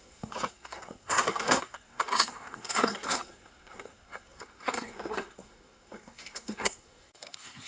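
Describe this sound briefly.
Metal hand tools clinking and a wrench clicking on a motorcycle's bolts.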